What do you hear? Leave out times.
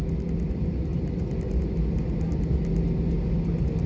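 Airbus A320 cabin noise during the landing rollout.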